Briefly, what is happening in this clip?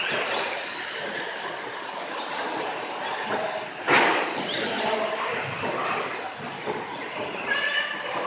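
Radio-controlled stadium trucks racing on an indoor dirt track: motors and tyres whirring at high pitch.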